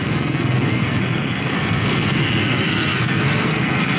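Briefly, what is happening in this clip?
Street traffic running steadily.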